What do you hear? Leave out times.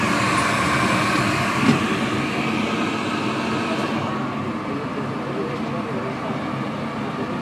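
Steady background din of a busy eatery.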